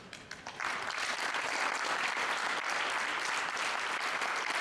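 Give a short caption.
Audience applauding.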